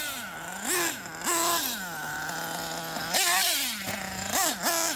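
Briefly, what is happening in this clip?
Kyosho Inferno NEO ST 3.0 nitro RC car's small two-stroke glow engine being driven hard, revving up and dropping back over and over. Its high, buzzing pitch swoops up and down with each burst of throttle.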